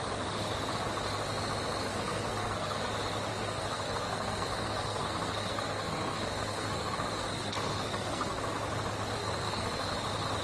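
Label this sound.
cricket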